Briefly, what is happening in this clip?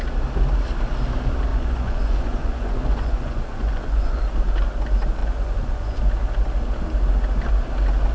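Jeep Wrangler on the move: a steady low rumble of engine and road noise.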